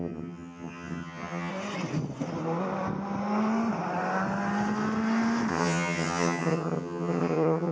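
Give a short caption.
Skoda Fabia RS Rally2 rally car's turbo four-cylinder engine accelerating hard, its note climbing in steps through the gears.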